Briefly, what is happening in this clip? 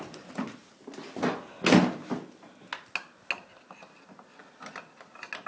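Knocks, clicks and rattles of hands working the seat and controls of a John Deere 455 diesel lawn tractor.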